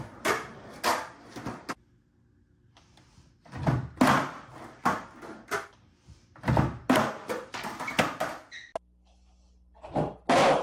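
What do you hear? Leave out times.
Skateboard rolling on a concrete floor, with sharp pops and wooden clacks as the board strikes and slides along a wooden ledge and lands, in about five separate runs of tricks.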